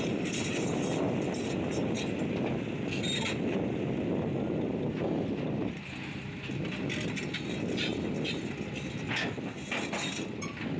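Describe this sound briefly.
Caterpillar 320D crawler excavator running and moving on its tracks with a steady rumble.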